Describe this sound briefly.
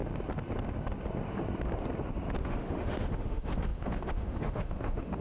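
Wind buffeting the microphone over the low rumble of a Lufthansa Airbus A340-600's four Rolls-Royce Trent 500 jet engines climbing out after takeoff, with a crackling texture throughout.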